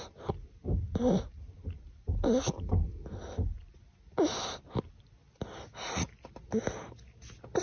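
A baby nursing at the breast: short breathy sucking and swallowing noises with small voiced sounds, coming irregularly about once a second.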